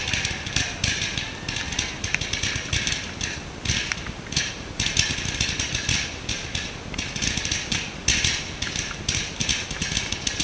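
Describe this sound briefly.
Low-noise comet barrage firework firing.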